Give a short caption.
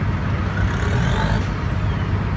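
A motorboat's engine running steadily, a continuous low hum heard from on board.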